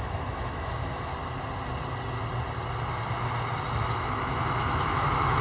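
Rumble of a passing vehicle, growing louder, then cut off suddenly near the end.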